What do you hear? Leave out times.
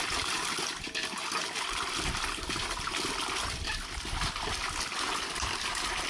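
Peeled cassava pieces being washed by hand in a metal basin of water: continuous sloshing and splashing, with frequent small knocks of the pieces against each other and the basin.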